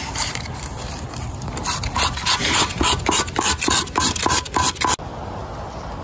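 Knife blade scraping birch bark in quick repeated strokes, about four a second, shaving it into fine tinder. The scraping gets louder about one and a half seconds in and cuts off suddenly about four and a half seconds in, leaving a steady low outdoor background.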